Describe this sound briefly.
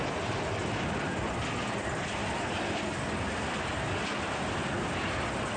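Spinning wild-mouse coaster cars rolling and rattling over a steel track, over a steady din of fairground crowd noise.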